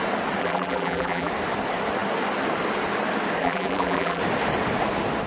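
Waterfall rushing: a loud, steady roar of falling water.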